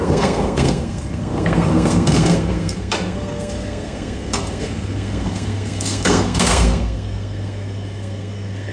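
Movement and handling sounds: a rolling suitcase pulled over a tiled floor, with scattered clicks and knocks, and two heavy thumps about two-thirds of the way through, over a steady low hum.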